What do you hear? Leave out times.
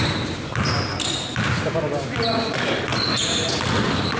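Basketball game in a gym: the ball bouncing on the court floor again and again, mixed with indistinct shouts and calls from players, all echoing in the hall.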